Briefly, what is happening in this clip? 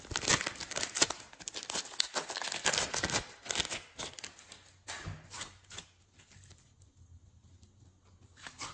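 Hands squishing, stretching and folding glossy glitter slime, giving dense sticky crackling clicks as it is pressed and pulled apart.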